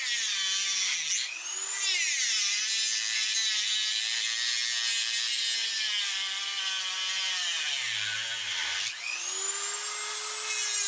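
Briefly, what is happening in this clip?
Dremel rotary tool spinning up and trimming the plastic wall of an RC car's receiver box. Its high motor whine drops in pitch each time the bit bites into the plastic and climbs back when it eases off, many times over.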